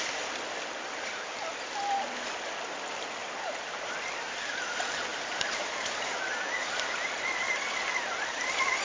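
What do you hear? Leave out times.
Running water of a shallow stream.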